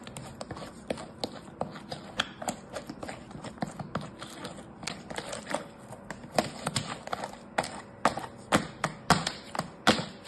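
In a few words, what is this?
slime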